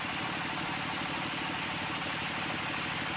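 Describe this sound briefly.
Sawmill band saw running steadily while its blade cuts through a teak log, a constant mechanical drone with a hiss of sawing on top.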